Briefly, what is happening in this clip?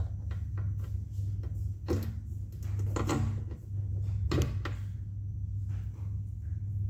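Plastic Lego Technic parts clicking and knocking as they are handled and pressed together.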